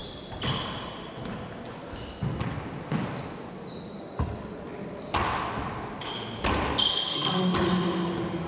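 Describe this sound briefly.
Gaelic handball rally in a 40x20 court: the hard rubber ball smacks off the walls and floor again and again at irregular intervals, with short high squeaks of players' shoes on the wooden floor.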